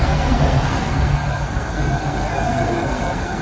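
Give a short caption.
Steady vehicle driving sound: a low engine hum under continuous road noise, with no pauses or sudden events.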